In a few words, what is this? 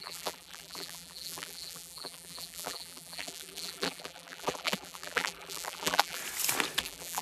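footsteps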